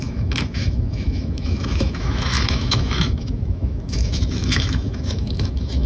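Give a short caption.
Scissors snipping leaves off a basket plant cutting.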